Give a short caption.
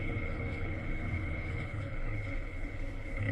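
Wheel loader's diesel engine running steadily, heard from inside the cab as a low drone with a thin, steady high whine above it; the engine's level rises and falls a little as the machine works.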